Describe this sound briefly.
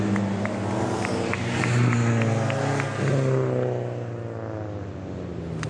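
Hill climb race cars' engines revving hard as two cars accelerate through a hairpin past the listener one after another, the engine pitch rising and falling with the throttle and gear changes. In the latter part, a run of sharp cracks and pops sounds over the engine.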